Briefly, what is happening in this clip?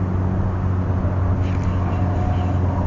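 A boat motor running with a steady, even drone: a low hum with several steady tones above it.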